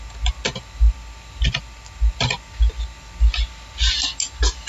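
Computer keyboard keys clicking irregularly, about a dozen sharp clicks, as a short code is typed, with a mouse button click near the end.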